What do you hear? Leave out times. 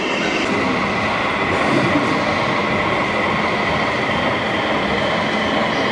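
Model train running on its track: a steady rolling rumble with a faint motor whine.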